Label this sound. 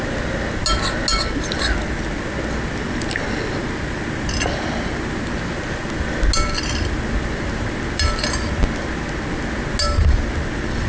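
spoon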